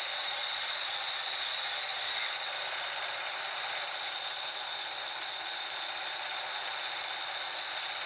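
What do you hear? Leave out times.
Vertical band saw mill running and cutting lengthwise through a large wooden slab: a steady, loud, high-pitched whine and hiss of the blade in the wood.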